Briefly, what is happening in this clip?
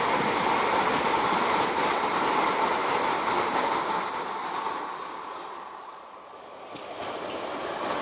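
Electric multiple-unit passenger train running past on the line, a steady rush of wheels on rails.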